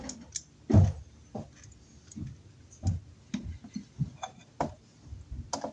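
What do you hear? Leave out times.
Screwdriver and wires clicking and tapping against a metal electrical box as a green ground tail is screwed to it to bond the ground. The small clicks come irregularly.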